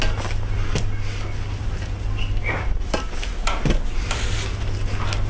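Iron plates on a loaded barbell clinking and knocking against the bar during repeated explosive lifts, a series of sharp knocks over a steady low rumble.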